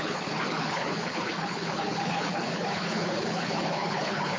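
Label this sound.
ambient noise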